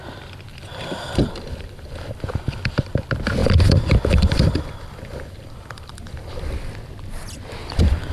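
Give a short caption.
Intermittent knocks, thumps and scrapes on a plastic fishing kayak as a caught largemouth bass and a measuring board are handled.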